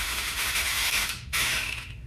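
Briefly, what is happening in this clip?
Cordless drill running in bursts as its bit bores into a brittle plastic coolant hose connector.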